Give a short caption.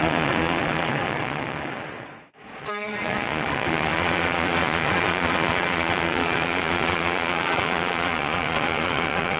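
Fire trucks passing in a parade.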